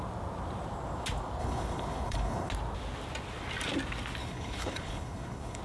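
Cut hazel stakes knocking against each other as they are gathered into an armful: a few sharp wooden clacks, the loudest about two and a half seconds in, then fainter knocks.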